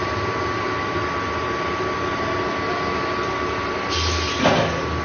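Induction cooktop running under a pan of heating oil: its cooling fan whirs steadily with a thin, steady electrical whine on top. A brief, louder noise comes a little over three and a half seconds in.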